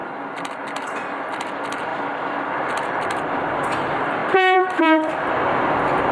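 Watco cattle train's diesel locomotives and wagons passing close, the engine and wheel noise growing steadily louder. About four and a half seconds in, the lead locomotive sounds two short horn blasts in quick succession.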